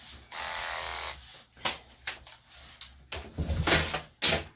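Electric dog-grooming clippers buzzing briefly, switched on for under a second, followed by scattered clicks and knocks of handling.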